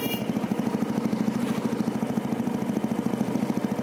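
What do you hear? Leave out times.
Small motorcycle engine running at low speed, heard from the rider's seat as a steady, rapid even putter.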